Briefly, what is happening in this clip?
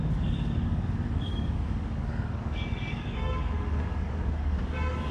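Road traffic running steadily, with several short vehicle horn toots.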